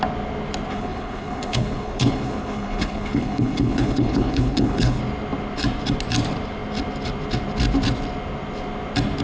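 A wide chisel pushed by hand, paring across the bottom of a trench in timber to level it: a run of short scraping cuts and clicks, densest about three and a half to five seconds in.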